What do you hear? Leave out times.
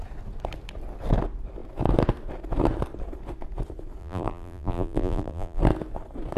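Chewing a mouthful of hard crushed ice into the microphone: a rapid, continuous run of crunches.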